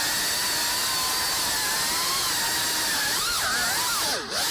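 Cinewhoop FPV drone's brushless motors and ducted propellers whining loudly, heard from its onboard camera, the pitch wavering up and down as the throttle changes. Near the end the pitch drops sharply and the sound dips for a moment, then climbs straight back up.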